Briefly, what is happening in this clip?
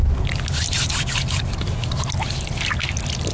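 Water trickling from a bamboo spout and splashing into cupped hands, with scattered drips.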